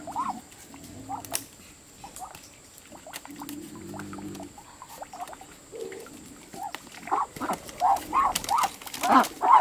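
Caged geese honking: a few short calls at first, then a quickening run of short rising-and-falling honks, about three a second, over the last few seconds. Light knocks from the bamboo cages being handled come in between.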